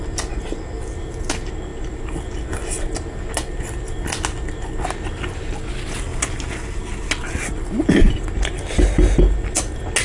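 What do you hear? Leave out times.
Close-up eating sounds from a person eating chicken curry and rice by hand: chewing and small mouth sounds, with scattered short clicks as fingers pick food off the plate.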